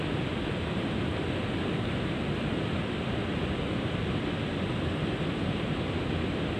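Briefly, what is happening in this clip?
Steady rushing of water spilling over a river weir, an even, unbroken roar.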